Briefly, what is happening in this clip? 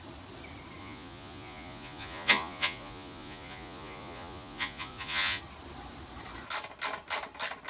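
A few separate metal clinks as a bolt, washers and nut are fitted.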